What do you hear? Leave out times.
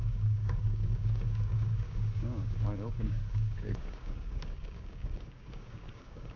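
Wind rushing over the microphone and the tyres of a loaded touring bike rolling on a dirt road, with small rattles and clicks.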